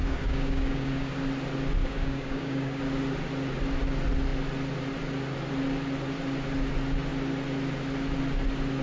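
Walk-in freezer's ceiling-mounted Bohn evaporator unit running: its fans blow a steady rush of air over a constant hum of a few low tones, with an uneven low rumble underneath.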